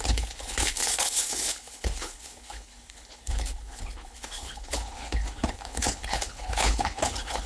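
Sealed trading-card box being unwrapped and opened by gloved hands: packaging crinkling and tearing, with irregular soft thumps as the box is handled.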